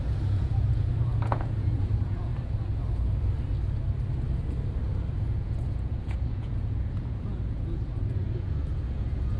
Vendors
Binaural recordings
Sony PCM D100+ Soundman OKM II
Taipei City, Taiwan, 17 July 2015, 08:55